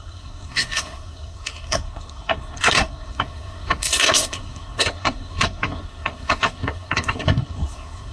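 Metal kitchen tongs clicking and clattering against a plate as pieces of smoked turkey neck are turned and handled: a string of sharp taps, with two louder clatters about two and a half and four seconds in.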